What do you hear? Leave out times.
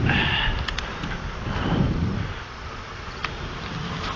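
Wind on the microphone over the steady rumble of a bicycle's tyres rolling on a paved trail, with a few short clicks and knocks along the way.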